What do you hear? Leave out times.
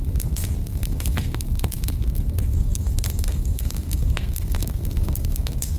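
Fire crackling: sharp, irregular pops over a low steady rumble.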